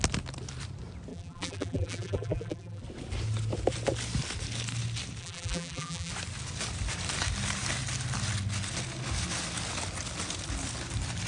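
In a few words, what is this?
dry leaves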